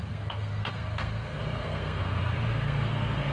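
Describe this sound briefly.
A metal spoon stirring bait dough in a plastic bowl.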